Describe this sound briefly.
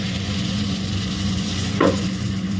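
Household work sounds in short cut-together clips.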